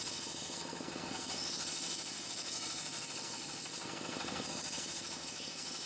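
Sawmill saw machine running steadily with a fast, even pulsing beat, while mahogany strips are worked at its table. Short bursts of high hiss come three times: about half a second in, around three and a half seconds in and near the end.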